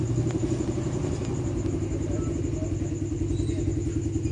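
An engine running steadily with a rapid, even pulse.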